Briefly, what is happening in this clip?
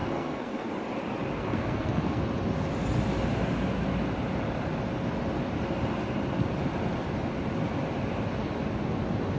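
City street traffic at an intersection: cars driving past in a steady, continuous wash of engine and tyre noise.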